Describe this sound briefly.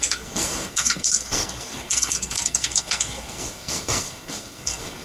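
Computer keyboard typing.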